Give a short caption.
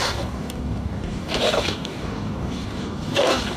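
Small jack pike splashing at the surface as it is brought to the bank on a lure, in three short bursts, over a low steady rumble.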